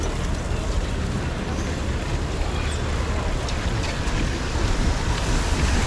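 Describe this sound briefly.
Wind rumbling on the microphone of a moving bicycle, over street noise.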